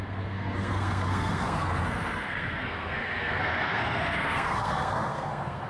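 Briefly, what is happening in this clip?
Two vehicles passing on the road beside, one after the other, the tyre and engine noise of each swelling up and fading away.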